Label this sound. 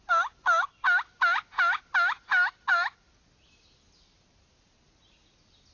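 turkey call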